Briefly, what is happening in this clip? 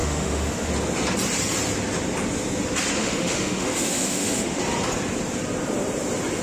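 Hartford VMC-1600A CNC vertical machining center running a machining cycle: a steady mechanical whir of the spindle and machine.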